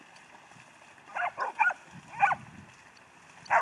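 Dog barking in short barks: four in quick succession starting about a second in, then one more near the end.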